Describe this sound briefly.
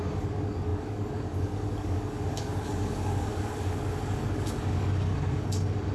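Steady low machine hum, with faint light clicks now and then.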